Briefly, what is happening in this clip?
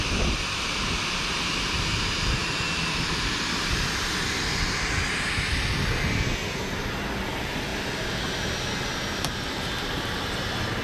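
Boeing 737-800's CFM56 jet engines running loudly on arrival at the stand.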